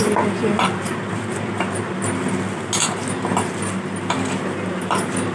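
Stainless steel bowl clinking and knocking in scattered light taps as hands knead and mix a soaked sabudana and mashed potato tikki mixture in it, over a steady low hum.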